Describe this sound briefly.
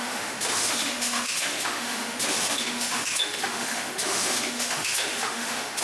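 Automatic spine pocket welding machine for lever arch files running, with dense, continuous mechanical clattering and rapid clicks.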